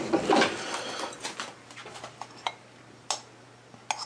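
Spoon scraping and knocking against a ceramic mixing bowl while garlic paste is spooned in, loudest in the first second, followed by a handful of light, separate clicks and taps.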